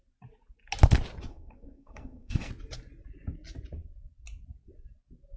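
A few sharp clicks and knocks: two close together at the start, a louder cluster about half a second in, then fainter scattered ticks.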